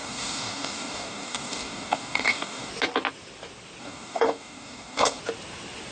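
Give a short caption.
Small plastic makeup containers and caps being handled and set down on a table.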